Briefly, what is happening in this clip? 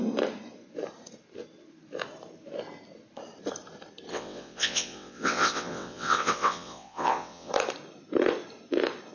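Close-miked chewing of a hard, crunchy food.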